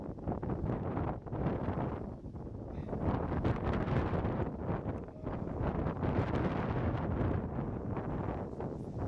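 Wind gusting over the microphone: a heavy rushing noise that rises and falls, easing briefly about two and a half seconds in and again around five and a half seconds.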